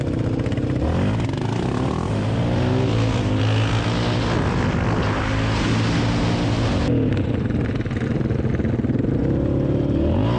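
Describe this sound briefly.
Off-road vehicle engines running hard on a ride, revving up and down with quick rises and falls in pitch.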